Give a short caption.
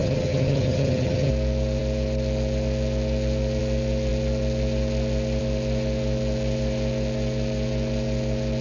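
Sustained drone of several steady tones held together, played on electric guitar through a MIDI controller, with a fast low pulsing beating underneath.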